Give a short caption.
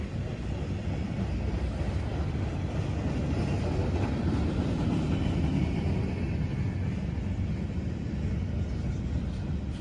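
BNSF manifest freight train's cars (autoracks.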